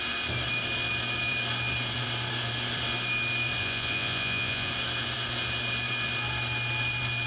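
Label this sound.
table saw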